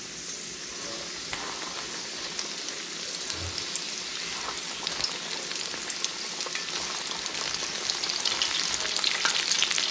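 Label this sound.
deep frying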